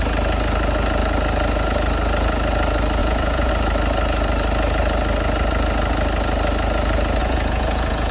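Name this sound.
diesel engine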